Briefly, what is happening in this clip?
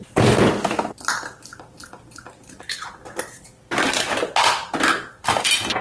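Small plastic toiletry bottles and a clear plastic storage box being handled and set down on a countertop: irregular plastic knocks and clatters mixed with rustling.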